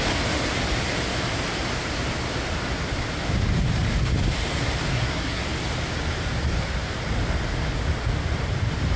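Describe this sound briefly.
Steady summer rain falling, an even hiss.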